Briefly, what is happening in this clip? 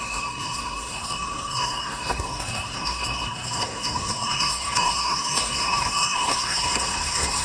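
Harness bells on a team of draft horses jingling steadily as the horses pull a brewery dray, with hooves clip-clopping on the paved street.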